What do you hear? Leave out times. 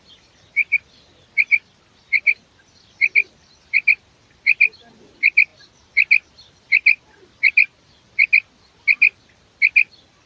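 Female rain quail calling.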